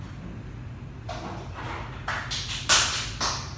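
Off-camera handling noise: a few short rustles, starting about a second in, the loudest about two and a half seconds in.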